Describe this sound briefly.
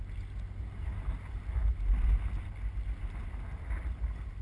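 Kayak paddling heard from a camera on the boat: paddle strokes and water splashing against the hull over steady wind rumble on the microphone.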